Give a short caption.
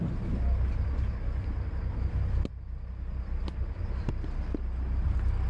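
Steady low rumble of a sport-fishing boat's engine running, mixed with wind on the microphone.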